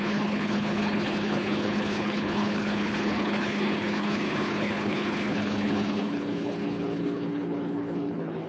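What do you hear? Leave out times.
Wood-Mizer LT70 band sawmill running under load, its engine running steadily while the band blade cuts through a pine log.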